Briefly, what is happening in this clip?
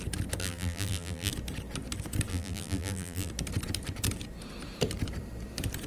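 Steady touch-typing on a gasket-mounted Cheap60 60% mechanical keyboard fitted with Outemu Silent White linear switches, the key presses quiet and low-pitched. The switches have silencing pads on the top and bottom of the stems, and the large stabilizers are not lubed.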